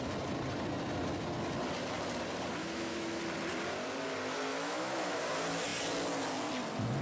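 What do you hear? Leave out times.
Drag-racing cars running hard down the strip.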